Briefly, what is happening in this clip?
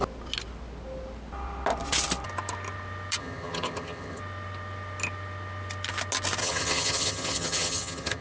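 Aluminium foil rustling and crinkling in spells as it is handled, among scattered light clicks and taps.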